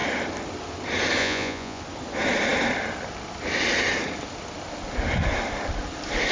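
A person breathing close to the microphone: soft, regular breaths about every second and a half. There is a low bump of handling noise a little over four and a half seconds in.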